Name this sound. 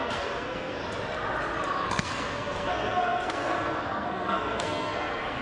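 badminton racket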